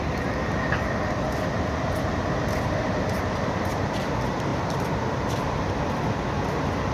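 Steady hum of road traffic across the water, with a faint ticking about twice a second.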